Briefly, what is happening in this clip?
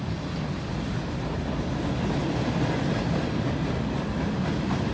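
Freight cars of a mixed freight train rolling past close by: a steady rumble of steel wheels on rail with a rapid, rhythmic clickety-clack, swelling slightly and easing as different cars go by.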